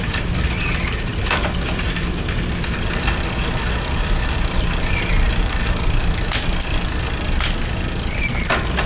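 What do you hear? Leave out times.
Bicycle drivetrain turned by hand with the rear wheel spinning in the air: the chain runs with a steady whir over the cassette and the rear derailleur pulleys, with scattered clicks. This is a test of a just-straightened rear derailleur whose limit screws are still out of adjustment.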